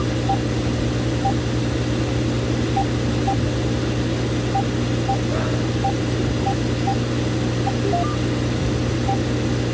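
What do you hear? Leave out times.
A steady low hum with a few faint, soft ticks scattered through it.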